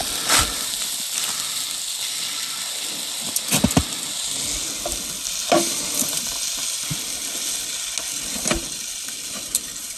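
Water and slush in an ice-fishing hole fizzing and lapping as a lake trout is held in it to recover, a steady hiss with a few sharp clicks and knocks, the loudest about five and a half seconds in.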